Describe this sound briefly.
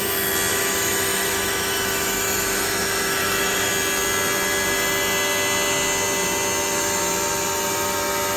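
CNC wood router's HSD spindle running at speed, its C-axis aggregate saw blade cutting wooden door parts: a steady mechanical whine made of several held tones, the strongest one low.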